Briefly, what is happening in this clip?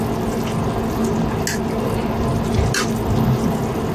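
A metal spoon stirring a pot of simmering soup, clinking against the pot now and then over a steady low hum.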